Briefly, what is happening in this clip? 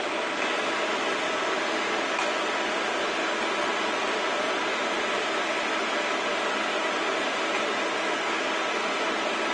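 Computer fans whirring, with a few steady faint tones in the noise.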